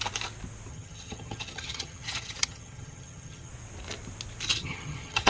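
Scattered light clicks and crinkling from a clear plastic hook case and paper hook packets being handled and sorted.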